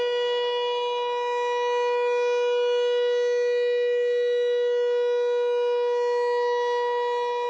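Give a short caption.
American Signal T-128 electromechanical rotating warning siren sounding a steady tone during its scheduled monthly test. It holds one pitch throughout, swelling and dipping slightly in loudness as the rotating horn turns.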